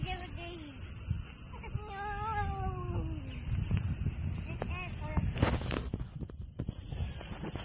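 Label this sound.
toddler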